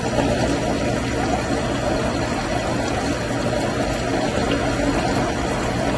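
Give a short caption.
Water running steadily as an aquarium gravel siphon drains tank water, with a continuous flowing noise.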